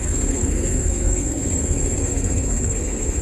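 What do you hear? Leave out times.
Steady high-pitched drone of insects, such as crickets, over a low rumble like wind on the microphone.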